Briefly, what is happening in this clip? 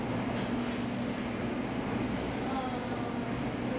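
Food-factory production line running: conveyor belts and machinery give a steady rumble and clatter over a constant low hum.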